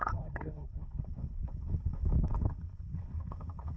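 Muffled low rumble and sloshing of lake water around a waterproof action camera held at and under the surface, with brief bits of a man's voice at the start.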